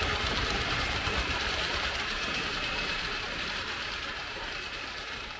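H0 model freight train of tank wagons rolling along Märklin layout track, its wheels giving a steady rumble and clatter over a faint high whine. The sound fades evenly as the train moves away.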